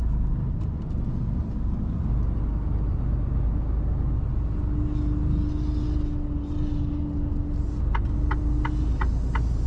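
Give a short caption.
Mercedes Actros truck's diesel engine and road noise heard inside the cab, running steadily at driving speed.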